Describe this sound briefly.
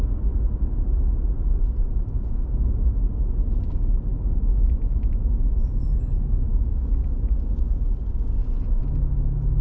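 A car driving at a steady pace, heard from inside the cabin: a continuous low rumble of engine and tyre road noise.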